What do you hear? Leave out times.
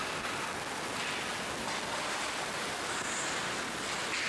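Ice hockey rink ambience.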